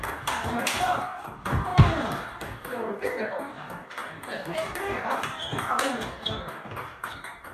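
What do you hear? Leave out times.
Table tennis ball clicking off rubber-faced bats and bouncing on the table in a rally of drives and counter-drives, the hits coming irregularly.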